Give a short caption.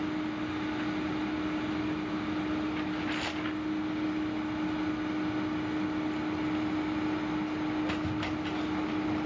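Peterbilt 520 rear-loader garbage truck running.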